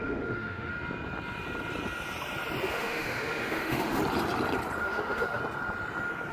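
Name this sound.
crossing bell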